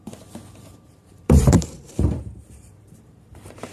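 Cardboard phone boxes being handled and put away: a sharp thud about one and a half seconds in, a smaller knock just after, and light rustling near the end.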